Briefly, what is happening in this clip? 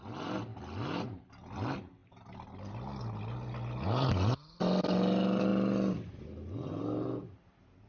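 Motorboat engine revving.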